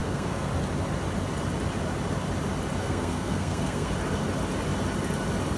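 Rotary textile-printing machine running: a steady, unbroken low hum and rumble with a constant hiss over it.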